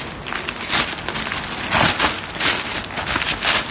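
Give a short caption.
Plastic mailer packaging crinkling and rustling as it is handled and unwrapped, with irregular crackles and a few sharper rips.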